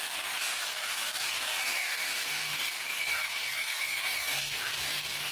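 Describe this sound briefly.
Pieces of mullet deep-frying in hot oil in a wok: a steady sizzle of bubbling oil.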